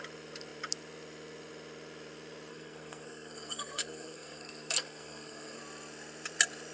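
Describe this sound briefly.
JCB 3DX backhoe loader's diesel engine running at a steady speed while the backhoe digs.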